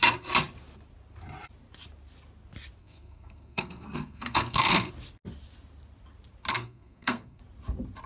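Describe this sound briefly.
Aluminium plate handled on a metal workbench: irregular knocks, clinks and scrapes of metal on metal.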